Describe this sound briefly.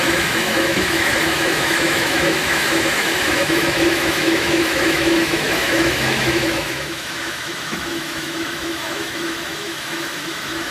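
Filament 3D printer running mid-print: the print head's stepper motors hold a steady humming tone that swells and fades as the head moves, under the even hiss of the cooling fans.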